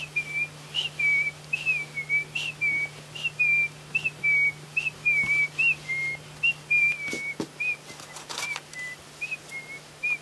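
Short, high whistled chirps repeated about two to three times a second, each dipping slightly in pitch, under a faint steady hum.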